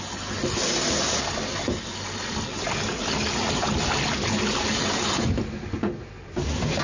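Tap water running into a sink as bok choy leaves are rinsed under it, with a few light knocks from handling. The flow drops away for about a second about five and a half seconds in, then comes back.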